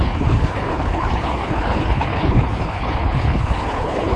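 Wind buffeting the microphone, with tyre roar on asphalt, as a mountain bike rolls fast along a paved road.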